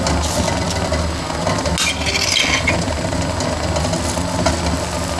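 A metal spoon clinks sharply against a glass cup about two seconds in, then scrapes and clinks inside it as it scoops up oat batter. Lighter spoon scrapes and taps in a frying pan come before and after, over a low steady hum.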